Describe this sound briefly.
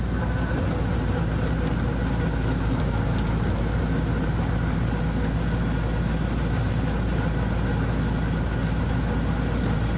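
Holder compact tractor's diesel engine running at a steady speed while mowing weeds, a constant even drone.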